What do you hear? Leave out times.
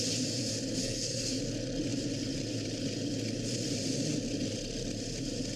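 GM 602 crate small-block V8 of an IMCA Sport Modified running steadily at low speed, heard from inside the cockpit, with no revving.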